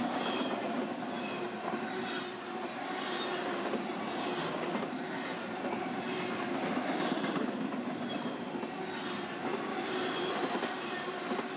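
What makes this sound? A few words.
freight train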